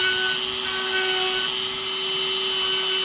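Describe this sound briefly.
Dremel rotary tool running at a steady pitch, its 1/8-inch cone-shaped Saburrtooth eye cutter bit grinding into poplar to cut a tighter crease around a carved eyelid.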